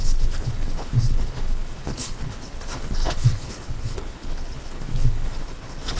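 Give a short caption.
Pen writing on paper: a run of short, irregular strokes as numbers and a word are written out.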